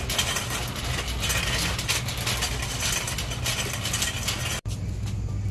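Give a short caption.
Steady low hum of a shop's ventilation and refrigeration, with rustling and small clicks from walking and handling the phone.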